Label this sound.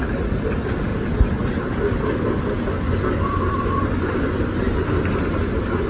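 kiddie train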